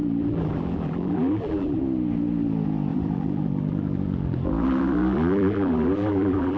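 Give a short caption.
Yamaha YZ-F four-stroke motocross bike engine, heard close up from the riding bike, revving hard and backing off over and over as it is ridden round a dirt track, its pitch rising and falling with each throttle change.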